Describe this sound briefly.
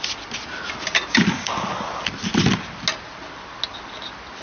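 Scattered clicks and light metallic clinks as a small metal oil hurricane lantern is handled and its wick lit with a lighter.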